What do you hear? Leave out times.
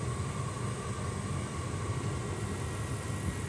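Steady engine drone and road noise heard from inside the cabin of a moving vehicle: a low, even hum with a faint higher tone above it.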